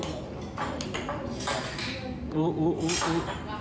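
Cutlery and dishes clinking on a table in a few sharp clicks, with a voice going "oh oh oh" about two and a half seconds in.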